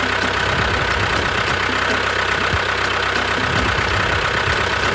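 Steady engine running at idle for the miniature toy tractor, an even low pulsing that holds without change.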